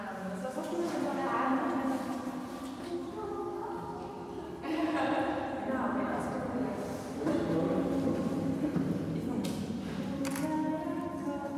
Pumping Plant Danube Island
descending spiral stairs and singing in pump room of sewage pumping plant on Donauinsel (Danube Island) adjacent to the 2006 quantum teleportation experiment site.
Vienna, Austria, 8 December 2011, ~15:00